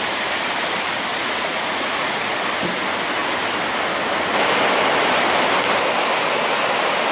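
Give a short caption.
A muddy flash-flood torrent rushing down a rocky wash: a steady, loud noise of churning water.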